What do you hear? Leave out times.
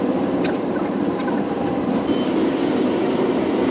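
Melbourne tram in motion, heard from inside the car: a steady rolling rumble of steel wheels on the rails and running gear, with scattered faint clicks from the track and a faint high ring in stretches.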